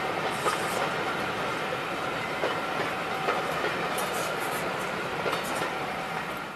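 Passenger coaches rolling past on the rails, a steady rumble with scattered clicks of wheels over rail joints, fading out quickly near the end.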